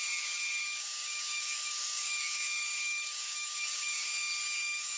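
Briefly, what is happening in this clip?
Electric router spindle on a gantry woodworking machine running and cutting into a wooden cylinder held in a jig. It makes a loud, steady whine with the rush of the dust extraction.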